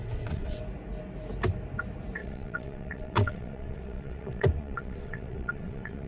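2021 Hyundai Santa Fe's turn-signal indicator ticking, about three ticks a second, switched on and off by sharp clicks of the indicator stalk: it ticks for a couple of seconds, stops, then starts ticking again.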